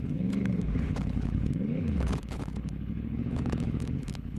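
Yamaha YZF-R1 inline-four engine at low road speed, blipped twice in the first couple of seconds, each rev rising and dropping back, then running steadily. Scattered sharp clicks come over it throughout.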